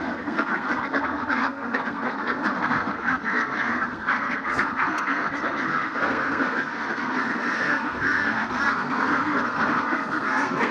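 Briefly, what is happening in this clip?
A large flock of domestic ducks quacking continuously, many calls overlapping at once.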